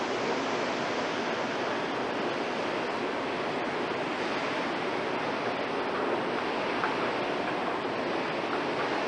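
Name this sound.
noise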